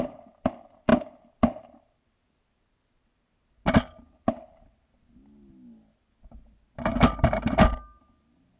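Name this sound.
shotgun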